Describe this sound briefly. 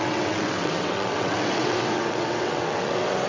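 Several demolition derby pickup trucks' engines revving hard as they push and ram against each other, the pitch rising and falling again and again.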